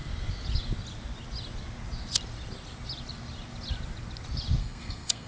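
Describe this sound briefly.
Outdoor ambience: small birds chirping in short, irregular high notes over a low rumble of wind or handling, with three sharp clicks spread through it.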